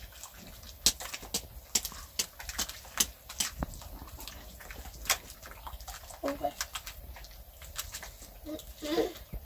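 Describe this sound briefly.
Soft, scattered clicks and knocks of hands working a wet white powder paste in a metal basin.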